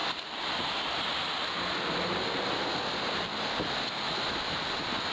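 Loud steady rushing noise of wind buffeting the camera's microphone as it moves alongside a BMX rider.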